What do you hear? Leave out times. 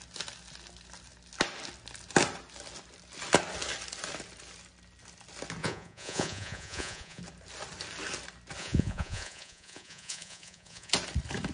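Plastic bubble wrap and a plastic courier pouch being handled, cut and pulled open by hand: irregular crinkling and crackling throughout, with a few dull thumps.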